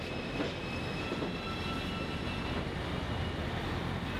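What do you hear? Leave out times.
Elevated subway train running past on the el.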